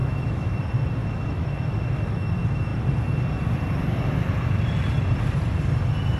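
Steady low rumble of outdoor background noise, with a thin, steady high tone above it.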